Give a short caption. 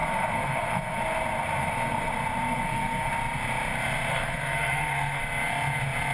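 Four-wheel-drive's engine under load driving along a soft sand track.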